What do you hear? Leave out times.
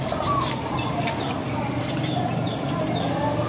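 Birds calling with short, repeated curved calls, several overlapping.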